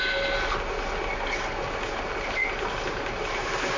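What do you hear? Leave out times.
Noodle-making machinery running: a steady mechanical whirr with a hiss and a thin high whine as crumbly dough tumbles from a mixer and feeds through dough-sheeting rollers.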